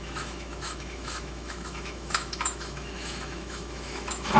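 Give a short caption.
Light metal clicking and scraping as the fore-end nut of a Remington Model 740 Woodsmaster rifle is turned by hand along its long threaded bolt.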